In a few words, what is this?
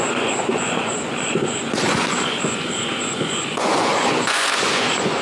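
Roman candle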